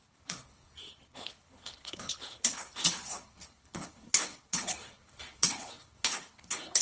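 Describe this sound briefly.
Metal spatula scraping and clanking against a metal kadhai as a thick dried-prawn curry is stirred.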